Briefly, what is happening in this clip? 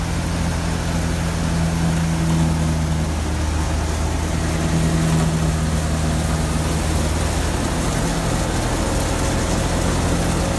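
Massey Ferguson 385's four-cylinder diesel engine running steadily under load, driving a PTO-powered wheat thresher. The thresher adds a dense, even noise over the engine's low hum.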